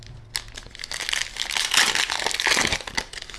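Foil wrapper of a Panini Classics football card pack being torn open and crinkled, loudest about one and a half seconds in.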